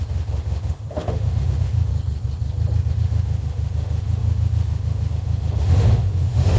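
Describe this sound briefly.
Engine of an engine-swapped 1979 Toyota Corolla idling roughly on a new standalone ECU base tune, with an ignition setting just changed to find a smoother idle.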